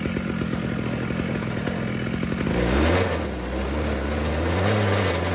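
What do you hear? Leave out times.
Chainsaw on an Alaskan chainsaw mill running while ripping lengthwise through a green ash log. Its engine note rises and falls several times.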